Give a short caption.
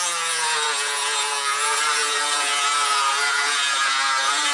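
Cordless Dremel rotary tool with a small cutting disc grinding into the steel weld on a Harley-Davidson Street 750 muffler's end cap, to cut out the exhaust baffle. Its whine sags and wavers under load over a harsh grinding hiss.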